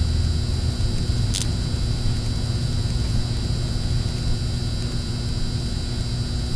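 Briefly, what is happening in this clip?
Neon sign buzzing with a steady electrical hum.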